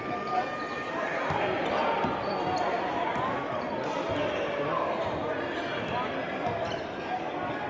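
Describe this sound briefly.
Live basketball game in a gym: a basketball bouncing on the hardwood floor, with a steady hum of crowd chatter and players' voices echoing in the hall.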